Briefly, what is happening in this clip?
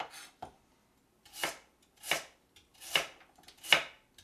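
Kitchen knife slicing through a firm Korean radish and striking a plastic cutting board.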